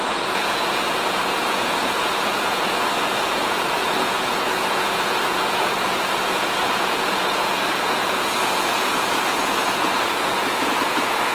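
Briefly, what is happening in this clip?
Mercedes-Benz Arocs 2148 tipper truck's diesel engine running steadily while the semitrailer's tipper body is raised hydraulically in the latter part, with a continuous mechanical noise.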